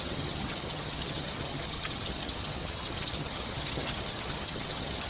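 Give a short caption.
Hail mixed with heavy rain falling steadily, a dense hiss full of small ticking impacts.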